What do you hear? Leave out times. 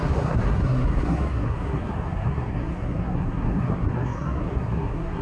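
Motorbike riding through traffic: a steady mix of its engine, road and wind noise on the microphone, and other vehicles around it.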